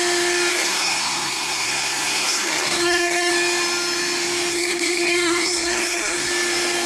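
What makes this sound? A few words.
vacuum cleaner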